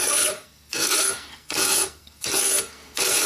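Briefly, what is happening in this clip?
A hand file scraping across the freshly hacksawed steel end of a Mossberg 500 shotgun barrel clamped upright in a vise, squaring the cut. A few uneven strokes come first.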